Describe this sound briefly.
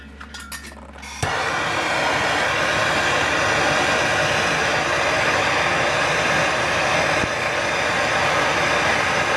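Handheld gas soldering torch burning with a steady hiss, heating a copper pipe joint for soldering.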